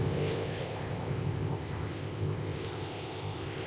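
Dirt-track race car engines running on the oval, a steady, loud mix of engine notes that rise and fall a little as the cars go through the turns.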